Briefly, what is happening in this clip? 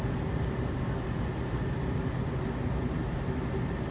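Steady cabin noise inside an Airbus A330-300 airliner on the ground before takeoff: a low rumble with a constant hum and a few faint ticks, with no rise in power.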